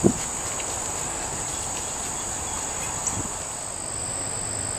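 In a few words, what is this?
ambience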